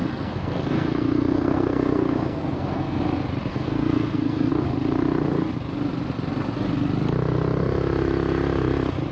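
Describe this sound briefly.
A Trailmaster MB200 mini bike's single-cylinder Predator 212 Hemi engine running under load on a dirt trail ride, the throttle backing off briefly and opening again several times. Rattle and clatter from the bike over the rough dirt track run underneath.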